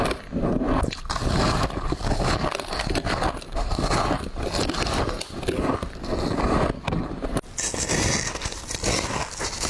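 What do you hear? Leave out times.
Freezer frost crunching as it is bitten off and chewed, a dense, irregular run of crisp crunches.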